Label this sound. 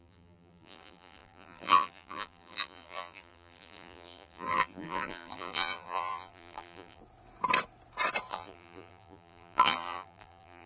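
ladle and pot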